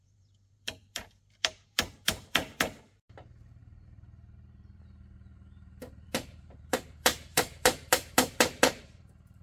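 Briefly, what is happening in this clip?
Hammering.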